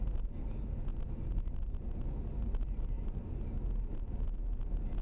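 Steady low rumble of a car driving at road speed, engine and tyre noise heard from inside the cabin.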